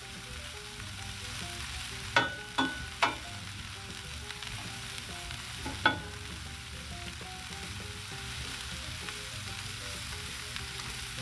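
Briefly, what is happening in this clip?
Sliced onions and mushrooms sizzling steadily on a Blackstone 22-inch flat-top griddle.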